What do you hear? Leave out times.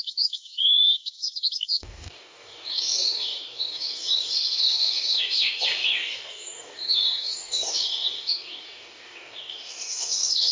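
Red-whiskered bulbul nestlings calling from the nest.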